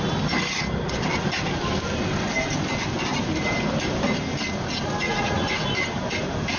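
Food sizzling on a flat metal griddle while a metal spatula scrapes and chops through chicken, egg and tofu in repeated quick strokes.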